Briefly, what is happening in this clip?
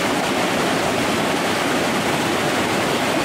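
Steady rushing of a flowing stream: an even wash of water noise with no distinct events.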